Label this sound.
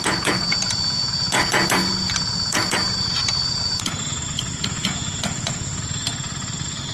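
hex key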